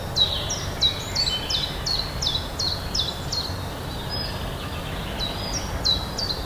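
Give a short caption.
A songbird singing in a spring forest.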